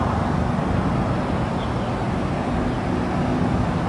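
Steady low outdoor background rumble with a faint hum.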